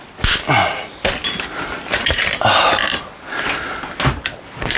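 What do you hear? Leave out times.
Long-handled cable crimper squeezing an aluminum ferrule onto stainless steel cable: irregular metallic clicks, creaks and knocks from the tool's jaws and handles, mixed with rubbing on a body-worn mic, really noisy.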